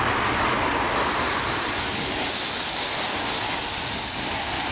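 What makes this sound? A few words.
road traffic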